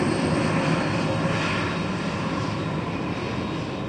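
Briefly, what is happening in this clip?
Boeing 767 airliner's twin jet engines running at taxi power as it rolls slowly past.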